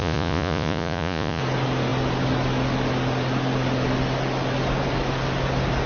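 A vehicle engine running with a steady low hum under a constant rushing hiss, unchanged throughout.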